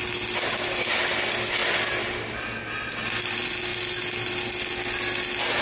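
Flux-cored arc welding on a vertical butt joint: the arc crackles steadily, dropping off briefly about two and a half seconds in.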